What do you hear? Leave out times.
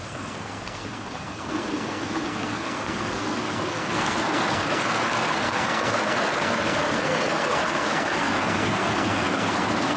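Shallow forest stream running over rocks.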